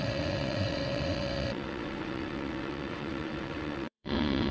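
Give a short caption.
Eberspacher Airtronic 3 (Espar AS3 D2L) diesel air heater running at full power: a steady blower-and-burner noise with a hum.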